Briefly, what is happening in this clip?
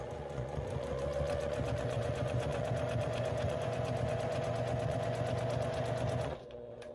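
Juki sewing machine stitching fast in free-motion quilting mode, with the feed dogs dropped.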